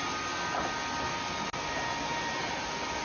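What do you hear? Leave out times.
Sawmill band saw running and cutting through a very large log, a steady hissing noise.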